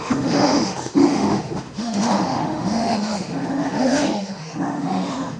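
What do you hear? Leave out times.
Cocker spaniels play-growling during a tug-of-war over a rope toy: a run of low growls broken by short pauses.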